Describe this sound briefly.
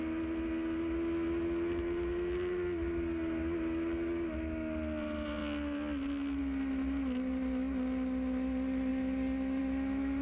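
Motorcycle engine heard from the riding bike, its note rising and falling slowly with the throttle, over a steady low rumble of wind on the microphone.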